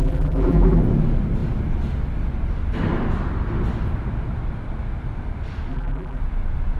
Bonn, Deutschland - urban drum-machine bonn
A bicycle and walking path is leading under the Adenauer bridge directly along the rhine. And as is often the case in such architectural situations, these places become walkable drum-machines due to their traffic.
23 July 2010, 14:10